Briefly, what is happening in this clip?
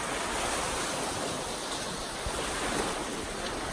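Small, choppy lake waves breaking and foaming on a shallow shore.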